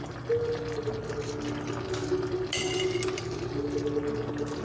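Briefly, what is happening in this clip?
Metal kitchen tongs clicking and scraping against a ceramic plate and pan as chicken breasts are lifted off the plate. There are a few sharp clinks.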